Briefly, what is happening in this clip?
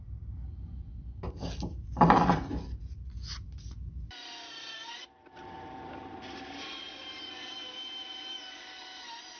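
Pencil strokes scratch across a maple block.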